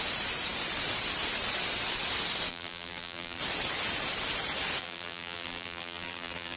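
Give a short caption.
Commercial steam cleaner's spray gun jetting steam onto a motorcycle's exhaust pipes: a loud, steady hiss with a bright high edge that swells slightly now and then.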